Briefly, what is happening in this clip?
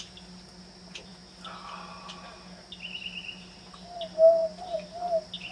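A northern mockingbird singing at night and mimicking car alarms.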